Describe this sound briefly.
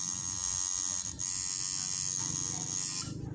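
Electric tattoo machine buzzing as it needles ink into skin.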